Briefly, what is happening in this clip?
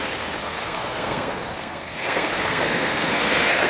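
Small Black Sea waves breaking and washing over a pebble beach.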